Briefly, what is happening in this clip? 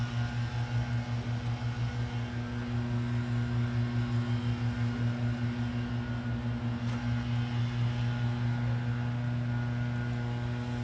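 A steady low engine drone with a fast pulsing beat, running unbroken.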